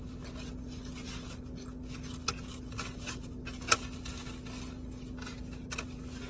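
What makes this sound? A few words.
handling noise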